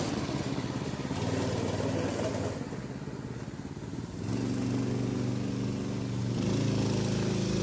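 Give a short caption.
Go-kart's small gas engine being driven, with the throttle opening and closing in repeated surges with short drops between.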